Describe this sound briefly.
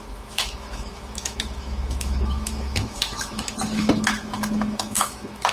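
Scattered small, sharp plastic clicks and taps, about seven in all at irregular intervals, as fingers press ribbon cables into a laptop motherboard's connectors and close the latches.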